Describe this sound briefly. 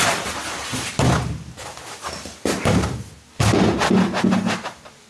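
A hand pressing and patting an inflated car back-seat air mattress.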